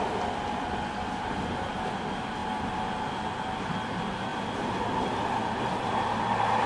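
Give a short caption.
Running sound inside the motor car of a JR East 209 series 3000 subseries electric train with Mitsubishi GTO-VVVF traction, travelling at a steady speed.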